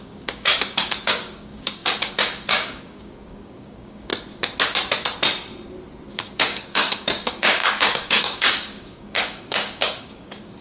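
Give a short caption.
Hands tapping and slapping against bare forearms as the arms are crossed and shifted, in quick clusters of sharp taps with short pauses between them.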